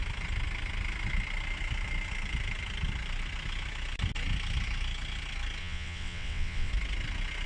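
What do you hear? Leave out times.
Safari vehicle's engine idling with a steady low rumble, under a steady high hiss.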